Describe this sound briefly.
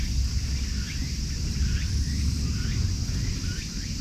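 Summer outdoor ambience: a steady high insect drone with many short, falling chirps repeating through it, over a constant low rumble.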